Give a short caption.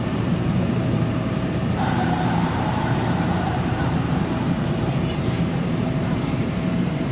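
A JR West electric commuter train standing at a platform, its equipment giving a steady low hum.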